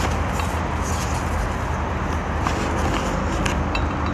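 Pages of a hardcover picture book being handled and turned: soft paper rustling with a few light clicks, the page flipping over near the end, against a steady low background hum.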